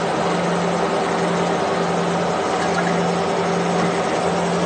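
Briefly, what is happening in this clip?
A steady machine hum.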